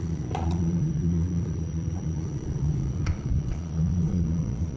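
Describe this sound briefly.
A few light clicks from a wrench being worked on a motorcycle brake caliper's bleeder valve, over a steady low hum.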